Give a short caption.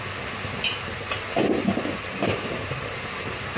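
Vegetables sizzling in a frying pan, with a wooden spoon stirring them.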